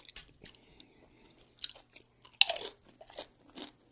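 Close-miked crunching of tortilla chips being bitten and chewed: soft chewing crunches and small clicks, with one loud crunchy bite a little past halfway through.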